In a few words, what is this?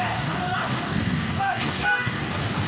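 car horn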